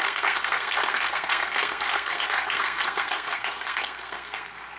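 Audience applauding, many hands clapping; the applause tapers off over the last couple of seconds.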